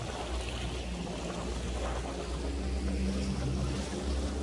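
Motorboats running at speed on open water: a steady low engine drone. A humming note grows stronger from about two and a half seconds in as a boat passes.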